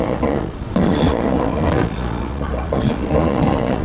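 X-Acto hobby knife blade scraping dried joint compound away from the edge of an N scale rail: a run of short, quiet scrapes with a few sharper clicks.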